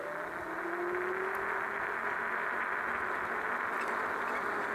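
Electric scooter's motor whining while riding, its pitch rising over the first second or so and then holding steady, over a continuous rush of road and wind noise.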